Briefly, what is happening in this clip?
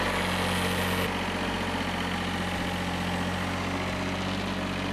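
Compact diesel tractor engine running steadily.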